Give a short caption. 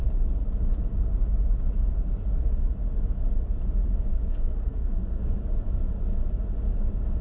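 Steady low rumble of a car being driven, tyre and engine noise.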